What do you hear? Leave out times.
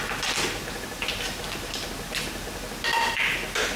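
Cooking chopsticks clicking and scraping against a wok while food is pushed out onto a plate, in a few irregular clusters of light knocks.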